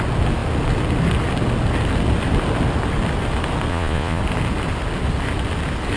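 Steady low rumble and crackle of travel over a gravel trail, with wind buffeting the microphone.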